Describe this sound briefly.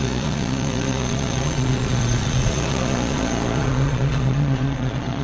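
Engine of a stand-on zero-turn lawn mower running steadily under mowing load, its hum swelling and fading a few times as the mower moves across the lawn.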